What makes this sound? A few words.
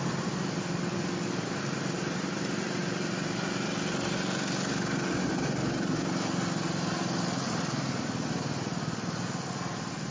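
engine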